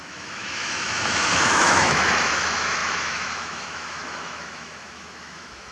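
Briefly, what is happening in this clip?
A vehicle passing by on the road.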